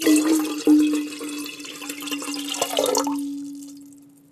I recorded different types of pouring sounds for a project. This one was too metallic for my purposes.